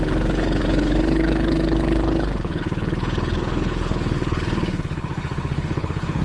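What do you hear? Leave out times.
Small ATV engine running under way on a dirt trail, heard from the rider's seat; the engine note rises and falls several times as the throttle is opened and eased.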